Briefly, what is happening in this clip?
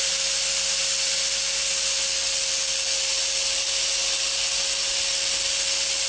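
Einhell angle grinder fitted with a sanding disc, its motor whining at a steady pitch while the disc sands the cut end grain of a wooden shelf.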